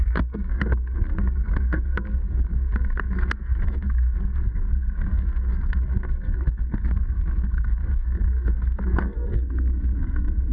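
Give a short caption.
Steady low rumble of wind and riding vibration on a camera mounted to a mountain bike's seatpost as the bike rolls over a dirt singletrack.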